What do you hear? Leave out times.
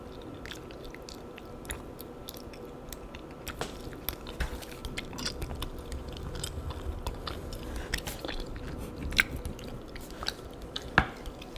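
Close-miked chewing gum: wet smacks and sharp clicks coming irregularly, over a faint steady hum.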